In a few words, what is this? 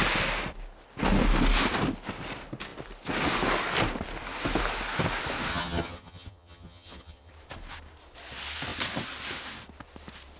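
footsteps in snow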